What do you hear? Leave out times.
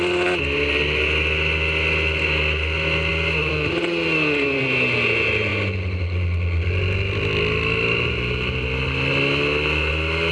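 YCF 125cc four-stroke pit bike engine at racing pace, heard from a camera on the bike: the engine note climbs as it accelerates and falls under braking, again and again.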